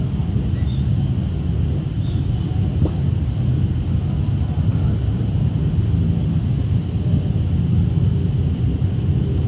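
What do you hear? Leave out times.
Steady, high-pitched insect chorus of crickets or similar shrilling insects, unbroken throughout, over a low background rumble.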